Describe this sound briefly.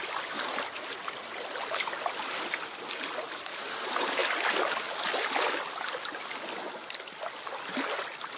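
Small waves lapping and splashing at the shore.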